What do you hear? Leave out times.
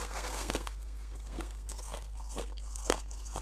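Close-miked chewing of crunchy buckwheat chunks: a dense, irregular run of small crisp crunches.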